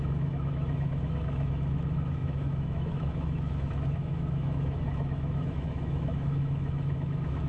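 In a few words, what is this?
boat engine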